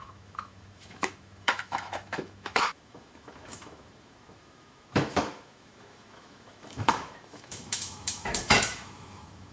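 Kitchen handling sounds: light clinks and knocks of a wooden spoon against a small stainless steel cup and of food containers being picked up and set down. They come in irregular bursts, busiest in the first three seconds and again near the end.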